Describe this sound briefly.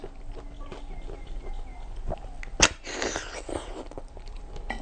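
A person eating snail curry with rice and salad: steady chewing and biting, with many sharp crunches and clicks scattered through.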